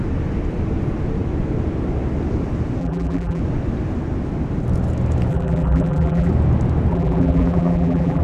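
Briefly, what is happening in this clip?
A car driving, with steady road and engine noise.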